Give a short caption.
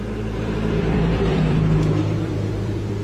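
A motor vehicle's engine driving past.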